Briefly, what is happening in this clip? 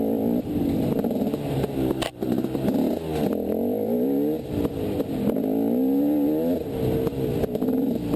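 Dirt bike engine under way, its pitch rising and falling constantly as the throttle is opened and closed.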